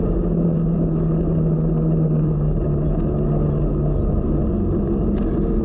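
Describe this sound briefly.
Snowmobile engine running steadily while riding along a trail, its pitch easing down and coming back up a few times with the throttle.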